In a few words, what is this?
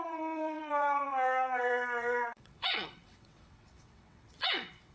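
dog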